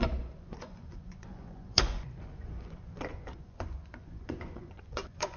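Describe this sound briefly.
Irregular clicks, taps and knocks from hands fitting plastic tubing and cables on a wall-mounted dosing-pump and manifold panel.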